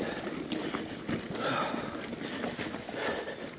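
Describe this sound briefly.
Mountain bike on 2.6-inch tyres climbing a rocky dirt trail: tyres crunching over dirt and stones, with a constant rattle and clatter from the bike. The rider breathes hard.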